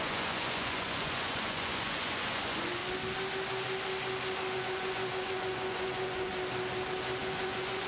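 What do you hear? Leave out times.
Wind rushing over the onboard camera of a radio-controlled plane while its motor is throttled back.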